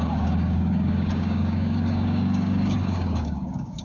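Engine and road noise of a moving car heard from inside the cabin: a steady low drone that drops away near the end.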